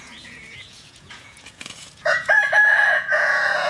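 A rooster crows once, loudly, a long call of nearly two seconds that starts a little past halfway in. Before it there are a few faint high calls and a couple of brief knocks.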